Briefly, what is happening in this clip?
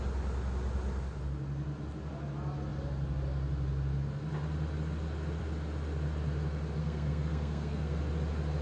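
Forklift engine running steadily under load with its reversing alarm beeping at a regular pace.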